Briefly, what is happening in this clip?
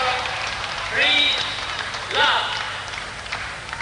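Sound of a live badminton match in a crowded indoor arena: short, rising shouts and squeaks over the crowd's noise, with a few sharp clicks.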